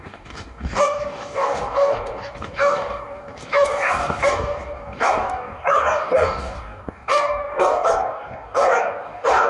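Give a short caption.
Hunting dogs, including a Bedlington terrier, baying a wild boar.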